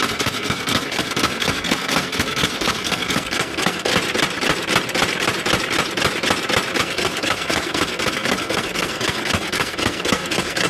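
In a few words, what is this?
power hammer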